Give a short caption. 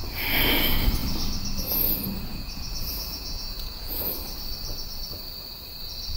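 Crickets chirping faintly.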